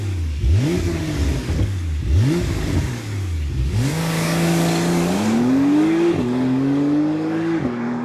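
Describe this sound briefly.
2020 Porsche 911 Carrera S twin-turbo flat-six through its sport exhaust in Sport mode.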